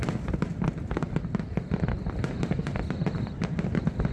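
Fireworks display: aerial shells bursting and crackling in a rapid, unbroken barrage, several sharp bangs a second.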